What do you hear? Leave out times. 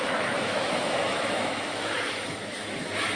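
Single-engine turboprop plane flying over.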